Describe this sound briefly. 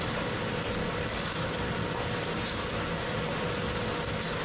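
Coconut milk cooking down with sugar in a pan, its separated oil frying the curds into latik: a steady sizzle with occasional light clicks of stirring.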